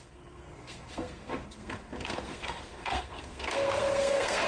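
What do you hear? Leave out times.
Epson EcoTank L3150 inkjet printer starting a black-and-white job: scattered mechanical clicks and a sharp knock as the mechanism engages.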